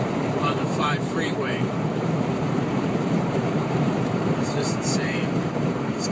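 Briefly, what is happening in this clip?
Steady road and wind noise of a car driving at freeway speed, heard from inside the cabin.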